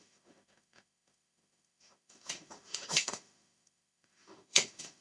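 Handling noises from hands working a leatherette cover around the underside of a bicycle saddle: scattered short rustles and scrapes, a cluster about halfway through and the sharpest one near the end.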